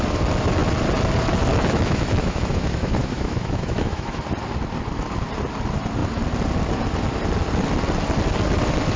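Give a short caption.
Race truck's engine under hard throttle lapping a short oval, its pitch rising along each straight and falling away into the turns, several times over, under a loud steady rush of wind and road noise.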